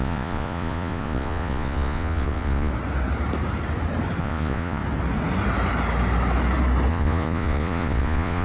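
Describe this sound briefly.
City street traffic.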